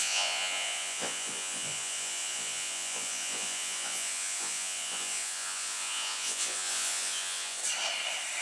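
Compressed air hissing steadily from a homemade rotary disc valve on a small air-driven engine, with light mechanical clicks as the engine is worked by hand. The engine won't run: too much air squeezes out between the valve's plates.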